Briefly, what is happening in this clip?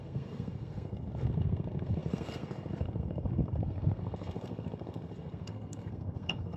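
A small engine running steadily with a rapid low pulse.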